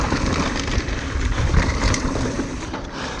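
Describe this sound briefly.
Norco Range enduro mountain bike descending a dirt trail at speed: tyres rolling and skidding over dirt and rock, the bike rattling, and wind rushing over the microphone.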